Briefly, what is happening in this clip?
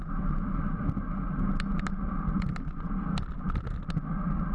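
Racing bicycle at speed: steady tyre, road and wind noise with a constant irregular patter of clicks and rattles.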